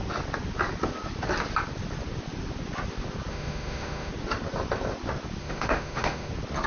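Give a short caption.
Light, irregular clicks and rustles of cardstock as a small paper box is squeezed and its taped sides pressed together, over a steady low hum.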